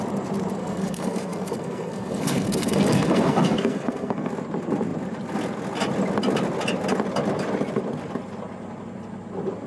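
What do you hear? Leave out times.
Car engine running loudly through its exhaust.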